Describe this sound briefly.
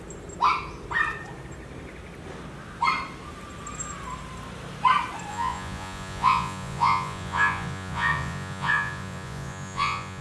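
A dog yipping: about fifteen short, high-pitched barks, spaced unevenly and some in quick pairs.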